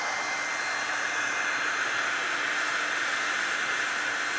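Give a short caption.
Air blower forcing air into a homemade metal-melting furnace: a steady rush of blown air and fire with a high, even whine.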